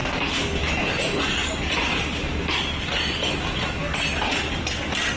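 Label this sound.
train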